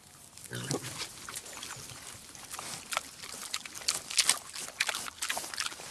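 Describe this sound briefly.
Pig eating: wet munching and crunching of chewed food.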